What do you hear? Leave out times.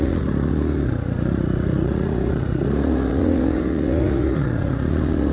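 2018 KTM 350 EXC-F's single-cylinder four-stroke engine running under load as the bike is ridden, its pitch rising and falling again and again with throttle and gear changes.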